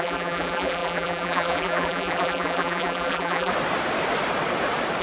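Steady rushing of river rapids, an even wash of white water with no breaks.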